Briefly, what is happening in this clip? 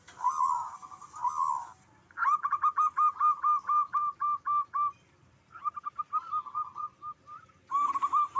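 Zebra doves (perkutut) cooing and answering each other.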